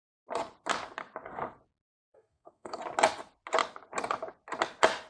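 O scale plastic model boxcar being handled on the track, clicking and clattering in short bursts as a hand rocks it and rolls it a little along the rails.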